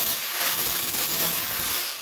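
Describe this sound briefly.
Angle grinder grinding the edge of a steel car wing, taking a little more metal off. It runs steadily.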